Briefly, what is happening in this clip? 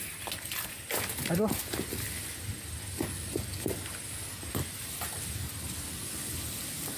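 Outdoor marsh sound.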